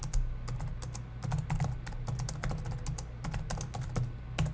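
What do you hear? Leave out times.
Computer keyboard typing a sentence: a quick, uneven run of keystroke clicks, over a steady low hum.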